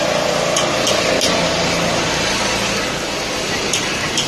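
A metal spatula clinking against a large flat griddle (tawa) as parottas are turned and moved. There are about six short, sharp clicks, unevenly spaced, over a steady background noise.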